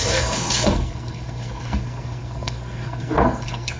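A brief rush of running water lasting about a second, then a single light click near the end, over a steady low hum.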